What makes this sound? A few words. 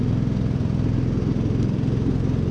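boat engine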